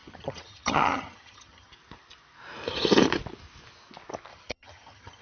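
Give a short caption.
Close-up eating sounds.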